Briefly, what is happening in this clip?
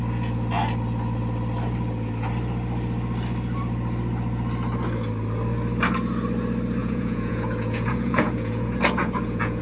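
JCB 3DX backhoe loader's diesel engine running steadily under working load while the backhoe digs soil. Scattered sharp knocks and clanks from the bucket and soil are heard.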